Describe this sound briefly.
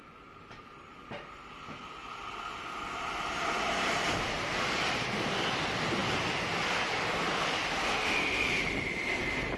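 Electric-hauled double-deck commuter train (BB 27300 locomotive with VB2N coaches) approaching along the platform and running past.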